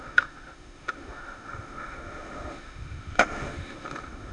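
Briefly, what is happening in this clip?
Skateboard wheels rolling and carving across a concrete bowl, a steady rumbling roar.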